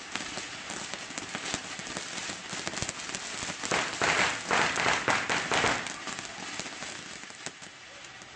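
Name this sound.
firework fountain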